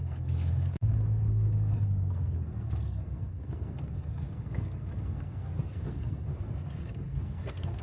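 Car engine and road noise heard from inside the cabin: a steady low drone. It cuts out sharply for an instant about half a second in, then resumes and is somewhat quieter from about two and a half seconds in.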